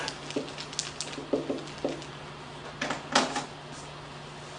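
Marker writing on a whiteboard: a run of short strokes and taps as words are written, the loudest cluster a little past three seconds in, then the writing stops. A low steady hum underneath.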